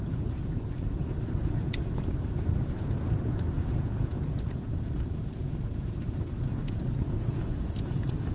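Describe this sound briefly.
Wood fire burning in an open fireplace: a steady low rush of flames with scattered sharp crackles and pops from the burning logs.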